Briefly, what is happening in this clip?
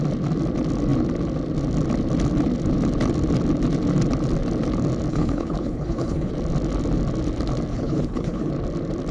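Steady rush of wind and road rumble on a bicycle-mounted action camera riding in a racing bunch at about 35–40 km/h, with scattered knocks and rattles.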